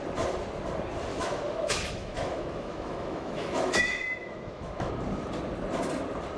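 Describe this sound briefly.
Metal baseball bat pinging as it hits pitched balls.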